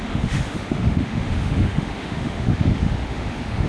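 Low, irregular rumbling with soft bumps: handling noise on the recording microphone as it is moved about.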